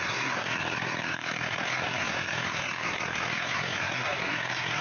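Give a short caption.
Old Universal tractor's diesel engine running steadily under load while pulling a PTO-driven rotary tiller through dry soil, a steady low engine hum under a constant rushing churn from the tiller.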